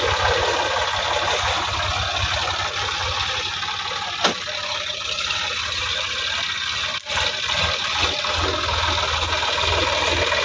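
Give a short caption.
Sonalika DI 50 RX tractor's diesel engine running hard under load as it drives through deep water and mud.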